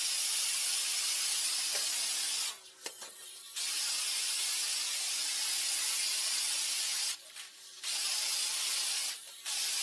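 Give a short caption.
High-pressure sewer jetter spraying water through its hose nozzle to flush a blocked drain line, a loud steady hiss.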